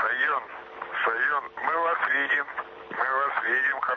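Speech over a narrow-band radio communications link: a voice on the air-to-ground loop between launch control and the Soyuz crew.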